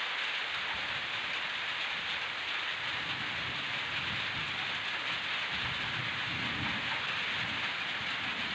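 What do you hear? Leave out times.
Heavy rain falling steadily, with low rolls of thunder.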